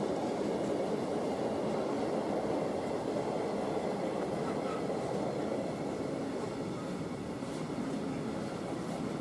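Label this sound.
freight train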